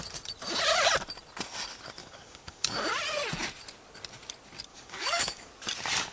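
Three bursts of rustling with light metallic clicks and clatter from movement in and around a roof tent.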